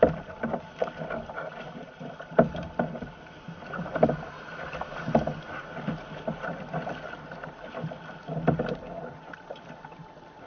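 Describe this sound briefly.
Kayak paddling on choppy water: paddle blades dipping and splashing, with water slapping against the kayak's hull.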